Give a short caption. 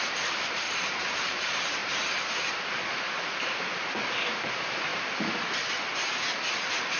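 Aerosol can of spray contact cement hissing as it is sprayed, a near-continuous spray with frequent brief flickers and short breaks.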